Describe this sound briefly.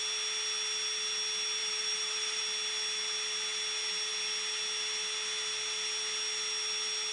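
Bursts of quick metal-on-metal hammer blows on a punch, driving at stuck taper pins in a South Bend lathe apron.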